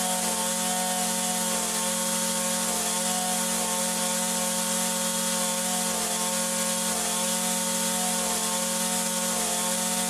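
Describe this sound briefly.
Echo SRM-2620 string trimmer's two-stroke engine running steadily at a constant speed, with no revving.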